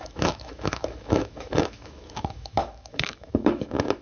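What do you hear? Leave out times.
Biting and chewing a flat bar of white chalk: sharp crunches as pieces snap off.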